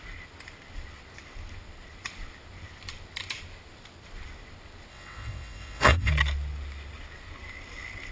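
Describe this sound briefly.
Footsteps crunching through dry leaf litter and twigs in a steady walking rhythm, heard through a body-worn action camera.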